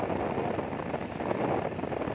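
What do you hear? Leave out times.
Steady rush of wind on the microphone and road noise from a motorbike being ridden, with no distinct engine note above it.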